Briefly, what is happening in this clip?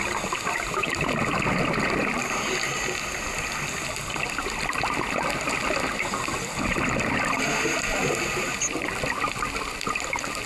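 Scuba diver breathing through a regulator underwater.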